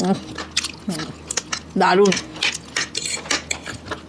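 A metal spoon and a fork clicking and scraping against dinner plates in many quick separate clinks. Two short voiced sounds from one of the eaters, a faint one at the start and a louder one about two seconds in.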